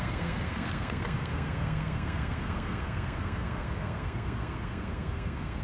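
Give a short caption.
Low, steady rumble of a Coast Guard response boat's twin 225 hp outboard motors running at slow speed as it moves off.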